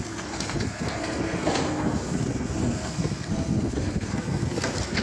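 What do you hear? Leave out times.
Tracked excavator demolishing a house: its diesel engine runs under continuous crashing, cracking and crunching as the building's walls and timber are torn apart and fall.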